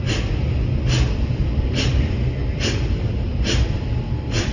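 Kapalbhati breathing: short, forceful exhalations through the nose, about one a second, at a slow beginner's pace.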